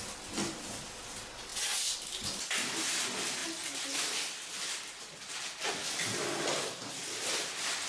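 Plastic bags and wrapping crinkling and rustling as belongings are handled and packed, with young children's voices over it.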